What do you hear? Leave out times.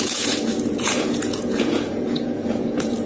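Close-up eating sounds of a crispy piece topped with avocado.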